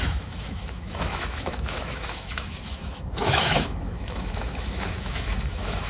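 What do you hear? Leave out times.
Hot pink powdered gym chalk being crushed and squeezed between bare hands: a soft, dry, powdery rubbing and crumbling.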